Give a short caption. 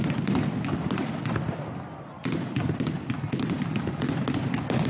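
Black-powder muskets firing in quick, ragged succession along a line of shooters, each sharp crack trailed by a low rumble.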